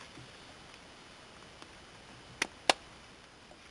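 Two sharp clicks about a quarter of a second apart, over faint steady background noise.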